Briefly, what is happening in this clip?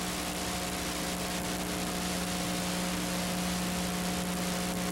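Steady low hum with several fainter higher overtones over a constant hiss, unchanging throughout, with no other sound.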